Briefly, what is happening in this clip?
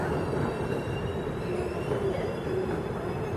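Queensland Rail ICE electric train set running away over curved track and points, a steady rumble with faint high wheel squeal on the curve.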